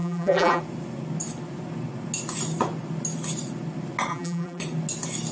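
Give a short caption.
Metal cutlery scraping and clinking against a metal bowl as couscous is stirred, in short irregular strokes with a few sharper clicks, over a steady low hum.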